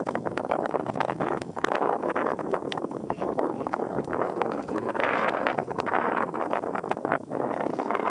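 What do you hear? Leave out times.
Wind buffeting the microphone, mixed with the running of a vehicle.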